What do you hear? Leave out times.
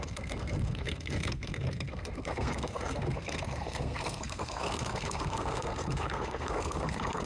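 Seawater splashing and pouring off a long-handled mesh dip net as it is scooped through the sea and lifted out, with scattered small clicks and knocks.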